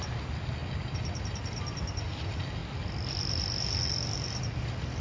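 Night insects trilling faintly: short runs of quick high chirps, about ten a second, then a steady high trill a little past halfway, over a low rumble.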